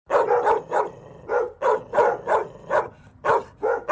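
A dog barking over and over in quick, even barks, about three a second, starting a moment after a brief silence.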